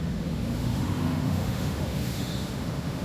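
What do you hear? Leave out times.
Busy city highway traffic.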